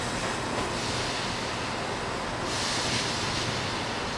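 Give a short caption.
Electric multiple-unit trains moving along station platforms: a steady rumble of wheels on rail over a low hum.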